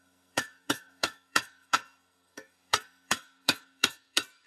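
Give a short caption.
Hammer driving a nail through the pin hole of a shovel's steel socket into the wooden handle.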